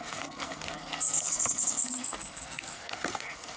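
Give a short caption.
Dry birch bark crackling and rustling with small snaps as a bark-and-moss wrapping is pulled open by hand.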